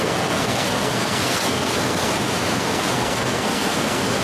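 Steady rush of waves and a passing motor yacht's wake, with wind buffeting the microphone and a few brief surges of hiss, the strongest about one and a half seconds in.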